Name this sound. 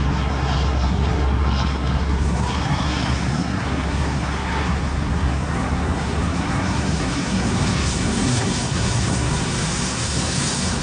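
go-kart engine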